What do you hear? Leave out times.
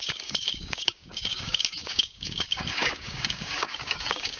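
Hurried footsteps and jostling handling noise on a police body-worn camera as the officer wearing it runs: a dense, irregular run of knocks and scuffs.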